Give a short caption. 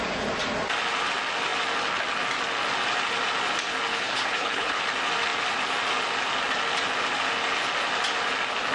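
Old belt-driven mill running: long flat drive belts and the shaft turning steadily, with faint ticks over a constant mechanical noise.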